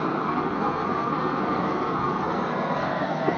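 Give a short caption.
Gas torch burning with a steady rushing noise, keeping a copper soldering iron hot while a radiator tank seam is soldered, with a few faint clicks and scrapes of the iron on the metal.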